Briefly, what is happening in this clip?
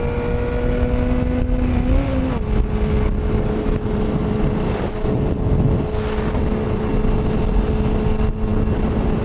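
Sportbike engine cruising at highway speed under heavy wind rush.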